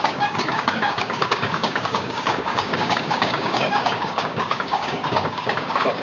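Horse's hooves clip-clopping at a brisk pace on a hard, uneven stone road, mixed with the rattle and knocking of the horse-drawn carriage jolting over the bumps.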